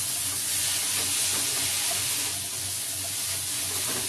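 Shredded cabbage and carrot sizzling and steaming in a stone-coated wok after a splash of water, a steady hiss, while a spatula stirs and tosses them with a few light scrapes.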